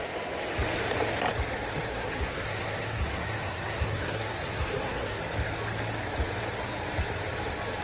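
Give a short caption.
Steady rush of river water flowing.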